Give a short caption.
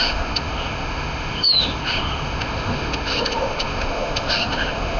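Eurasian siskins giving short, high chirps at scattered moments around a wooden trap cage, with a faint steady hum underneath.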